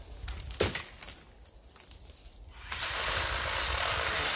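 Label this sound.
chainsaw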